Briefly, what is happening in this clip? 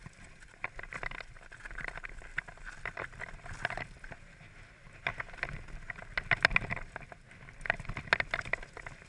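Mountain bike rattling and knocking over a rocky trail: tyres rolling on loose stones, with many short clicks and knocks from the bike over a steady low rumble.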